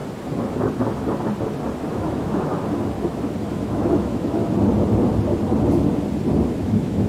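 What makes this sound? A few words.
thunder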